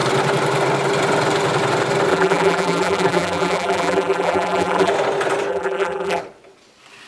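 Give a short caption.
Benchtop drill press running with a spade bit boring into a wooden block.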